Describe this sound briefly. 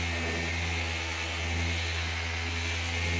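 Cordless polisher with a white ultra-fine foam pad running steadily with fine polish on a car's ceramic-coated paint: a constant motor hum with a high whine, polishing out a scuff of paint transfer.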